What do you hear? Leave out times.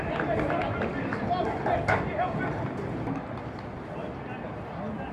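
Men's shouts and calls across a football pitch during an amateur match, scattered over a steady outdoor background.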